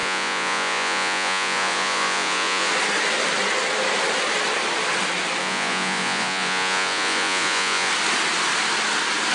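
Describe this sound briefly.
O-scale Lionel model train running along its track.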